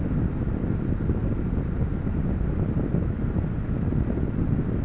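A car engine idling while the car stands still, heard from inside the cabin as a steady low rumble.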